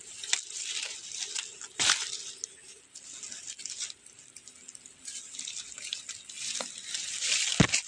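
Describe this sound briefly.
Dry leaf litter crackling and rustling under a hand as a porcini (Boletus edulis) is dug out and worked loose from the forest floor, in uneven crackles.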